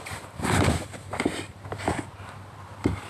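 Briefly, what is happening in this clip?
Irregular rustling and soft knocks of a phone being jostled against fabric bedding.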